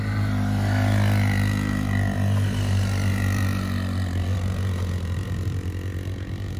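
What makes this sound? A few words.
ATV engine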